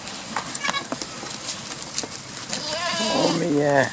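A goat bleating: one long, wavering call in the last second and a half. It is preceded by a few light clicks about half a second to a second in.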